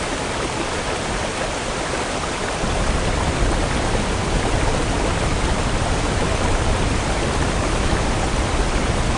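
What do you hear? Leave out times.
A steady rushing noise with no distinct events.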